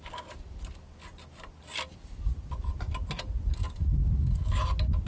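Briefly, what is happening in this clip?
Ratchet wrench clicking in short runs as it turns out the brake caliper bolts.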